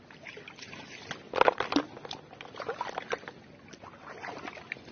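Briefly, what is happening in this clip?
Shallow pond water splashing and sloshing as hands grope for river snails, with scattered clicks of snail shells knocking in a plastic bucket.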